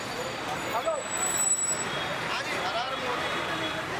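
Busy street: a steady wash of traffic noise with the voices of a crowd talking around the microphone, and a thin high whine lasting about a second, starting about a second in.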